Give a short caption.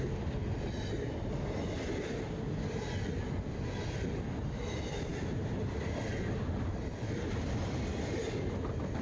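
Loud freight train rolling past, its wagon wheels clicking steadily over the rail joints above a continuous rumble.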